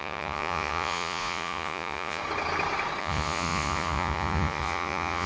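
Heavy truck running with a steady mechanical hum. From a little past halfway, uneven low rumbling buffets the microphone.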